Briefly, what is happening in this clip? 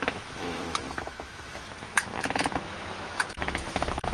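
Handling noise as someone moves about in a pickup truck's rear seat: rustling and scattered clicks.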